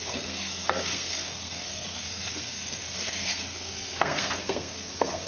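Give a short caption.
Spatula stirring drumstick flowers, onion and grated coconut frying in a metal kadai.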